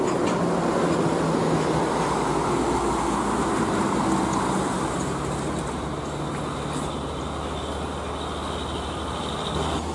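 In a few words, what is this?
truck engine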